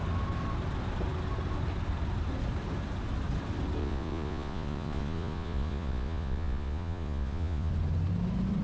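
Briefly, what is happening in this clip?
Road traffic on a city street: a steady rumble of cars and other vehicles passing.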